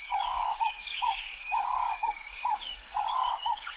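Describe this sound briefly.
Frogs calling at a waterhole.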